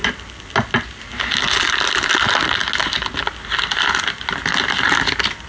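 Trading-card pack wrapper crinkling and crackling as it is torn open, a dense run of small crackles starting about one and a half seconds in, after a couple of faint clicks.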